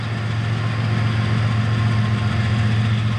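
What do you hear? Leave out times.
Diesel freight locomotives running as the train approaches.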